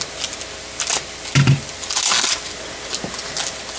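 Trading cards being handled and slid against each other: a few light clicks and taps, a soft thump about one and a half seconds in, and a brief sliding rustle just after.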